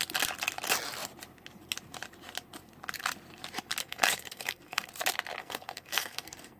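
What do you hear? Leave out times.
A Magic: The Gathering Core Set 2020 booster pack's foil wrapper is torn open and crinkled by hand.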